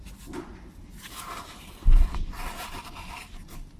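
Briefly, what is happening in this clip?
Intermittent scraping and rubbing as a gloved hand moves about inside a BMW E90's gearbox bell housing.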